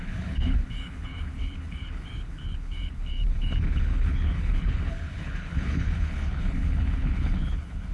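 Wind buffeting the microphone of a GoPro on a paraglider in flight, a heavy low rumble with a sharp gust about half a second in. A flight variometer beeps rapidly for a few seconds from about half a second in. The sound cuts off suddenly just before the end.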